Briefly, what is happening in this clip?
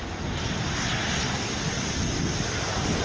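F-15 fighter's twin jet engines on landing approach: a steady jet roar with a high whine that slowly falls in pitch.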